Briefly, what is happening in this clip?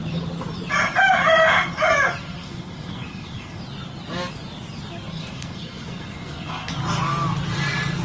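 Chickens clucking at intervals.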